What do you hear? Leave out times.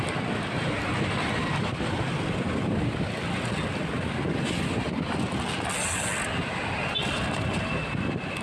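Road traffic noise heard from a moving bicycle: a steady, uneven rumble.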